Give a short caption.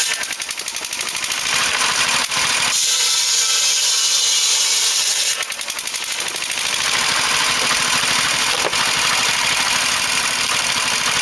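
Old belt-driven circular saw in a wooden frame cutting firewood logs. The blade's rasping whine through the wood swells and dies away several times over a steady, rapid chugging of the engine that drives it.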